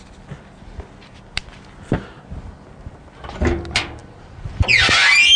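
A few sharp knocks and handling clatter, then the cook-chamber door of a Lone Star Grillz vertical offset smoker swung open, its hinges squealing loudly for about a second near the end with a pitch that rises and falls.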